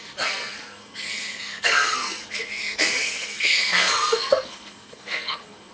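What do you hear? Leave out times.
A series of short breathy puffs, someone blowing out the candles on a birthday cake over several tries, mixed with people laughing.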